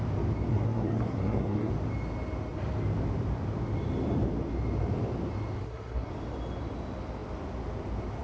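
An MTR East Rail Line electric multiple unit passing close by at speed: a steady rumble of wheels on rail. It is loudest in the first half and eases slightly toward the end.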